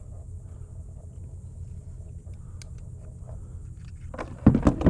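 A small snook thrashing against a plastic kayak while being unhooked: a quick cluster of loud knocks and thumps near the end, over a faint steady low rumble.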